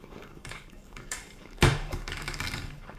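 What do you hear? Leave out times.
Eating sounds of two people eating rice and roast chicken by hand: chewing, biting and small wet mouth and finger clicks.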